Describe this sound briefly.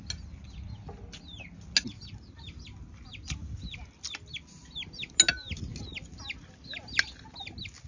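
Spoon and fork clinking against a plate in several sharp, separate clinks while eating, with chickens clucking in the background.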